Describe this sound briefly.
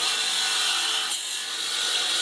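Electric chicken cutting machine's circular saw blade cutting through a whole chicken carcass.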